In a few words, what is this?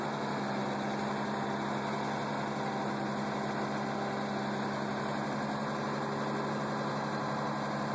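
tractor engine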